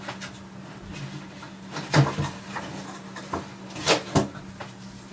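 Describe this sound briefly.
Scattered knocks and clatter of someone rummaging about, like cupboards and drawers being opened and shut, over a steady low hum.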